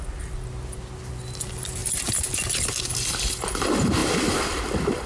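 Water splashing as a dog jumps into a swimming pool. A busy burst of splashes comes about two seconds in, then a lower sloshing that dies away.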